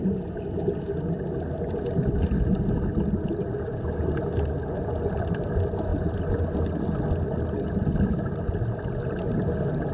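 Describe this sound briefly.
Muffled underwater rumble picked up by a camera below the surface: air bubbling from the helmet divers' surface-fed air supply, over a steady motor drone carried through the water.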